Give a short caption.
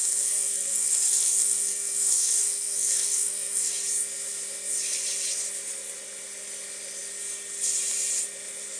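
A flat file held against a wooden workpiece spinning on a wood lathe: a steady rasping hiss.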